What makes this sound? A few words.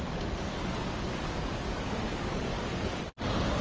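waterfall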